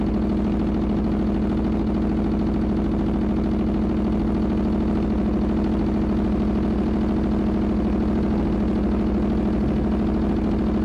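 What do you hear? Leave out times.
Aprilia RSV4 Factory V4 engine idling through an SC-Project CRT exhaust, heard loud and close. Its revs rise and fall a few times in short throttle blips.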